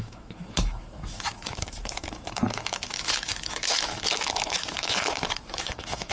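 Foil trading-card pack being torn open and its wrapper crinkled as it is peeled off the cards. The crinkling is loudest a little past the middle.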